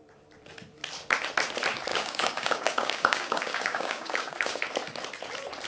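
Audience applauding: dense clapping from many hands starts about half a second in, builds quickly, then eases off slightly.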